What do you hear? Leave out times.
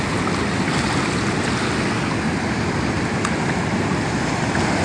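Steady rush of shallow surf washing over the sand.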